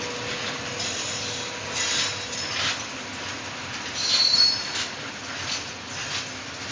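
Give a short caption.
Electric locomotive hauling a freight train of open steel BOXN wagons passing close by.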